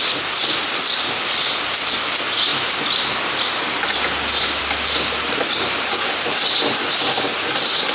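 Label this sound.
insect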